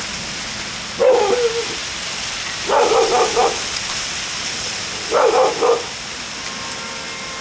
Soundscapes > Nature
Gyodong Island Afternoon – Rural Village Soundscape, Korea
UID: KR-GYODONG-20251122-1640-001 Recorded near Gyodong-eupseong on Gyodong Island, Korea. Rural village soundscape with chickens crowing, dogs barking, occasional car horns, tree leaves moving in the island wind, and small metallic sounds from flag lines swaying.
korea, village, gyodong, wind, chickens, metal, rural, island, dogs, field-recording